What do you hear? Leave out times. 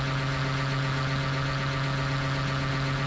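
Nano ultralight gyrocopter's engine running steadily in flight.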